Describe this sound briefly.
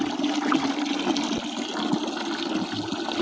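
Water poured from a plastic jerrycan into a plastic bucket that is already partly full, a steady splashing stream.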